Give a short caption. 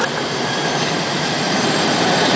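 Ford hi-rail inspection truck rolling along the railway track on its rail guide wheels.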